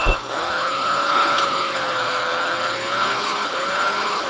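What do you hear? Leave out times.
A low steady engine hum with a few clicks.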